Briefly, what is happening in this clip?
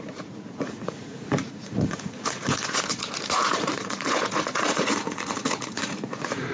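Foil trading-card pack wrapper being torn open, crinkling and crackling.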